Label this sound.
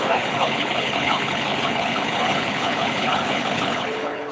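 car engine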